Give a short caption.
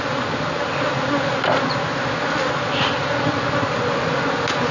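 Asian honey bees (Apis cerana) buzzing steadily over an opened hive box, with a few short sharp knocks scattered through.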